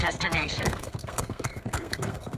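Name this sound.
horse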